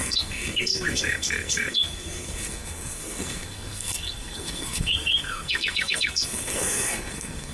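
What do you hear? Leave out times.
Small songbirds chirping.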